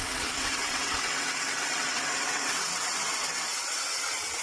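Hand-held electric saw running steadily as it trims a wooden decking board to length.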